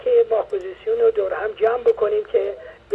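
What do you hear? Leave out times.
A person speaking continuously over a telephone line, the voice thin and cut off in the highs.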